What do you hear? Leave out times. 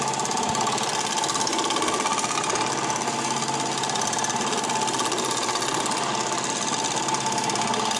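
Reciprocating power hammer with a Valori ES2 edge shrink die running steadily, its rapid strokes hammering the edge of a sheet-metal panel to shrink it.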